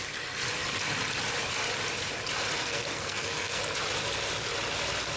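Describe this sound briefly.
Liquid nitrogen pouring from a dewar into a warm glass dish and boiling off as it touches the dish: a steady hiss with a few faint clicks.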